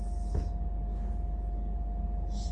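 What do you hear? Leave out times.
Soft swishes of fabric and a couple of light knocks as a cotton garment is flapped and handled, over a steady low hum and a faint steady tone.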